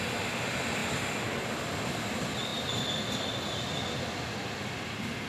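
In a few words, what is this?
train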